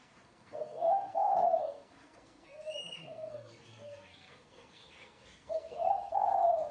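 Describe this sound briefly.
Spotted dove (tekukur) cooing in its small, high 'mersik' voice.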